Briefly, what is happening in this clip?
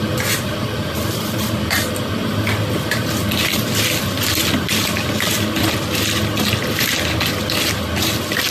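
Hands tossing and rubbing salted, cut water spinach stems in a plastic bowl.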